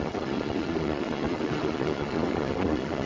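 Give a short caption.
Awami Express passenger train running, a steady rumble of wheels and carriages.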